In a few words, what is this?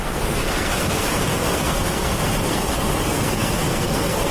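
microphone noise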